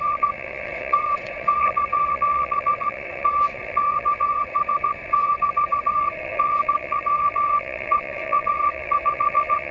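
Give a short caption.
Morse code (CW) signal from a Yaesu FT-817ND transceiver's speaker: one steady beeping tone keyed on and off in dots and dashes over receiver hiss.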